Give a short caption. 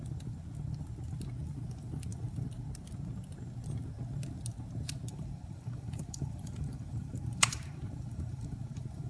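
Wood logs burning in a fireplace, crackling with scattered small pops over a steady low rumble.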